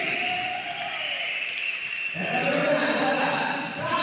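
Many voices echoing in a large indoor hall: group singing trails off around the middle, then talking voices take over.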